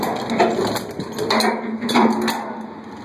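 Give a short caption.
A series of irregular knocks and clatters.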